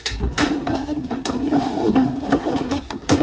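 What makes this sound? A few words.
spoon stirring pot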